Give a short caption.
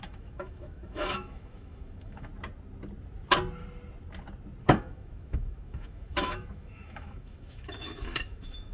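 Hand tools working rear suspension bolts.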